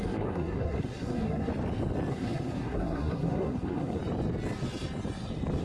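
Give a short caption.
Nitro glow-engine RC helicopter (JR Vibe 50) running at flying speed, its engine and rotor whine gliding up and down in pitch as it manoeuvres, over heavy wind noise on the microphone.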